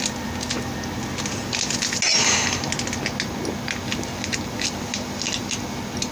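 Scattered light clicks and taps of small kitchen handling near a mixing bowl, with a short rustling burst about two seconds in.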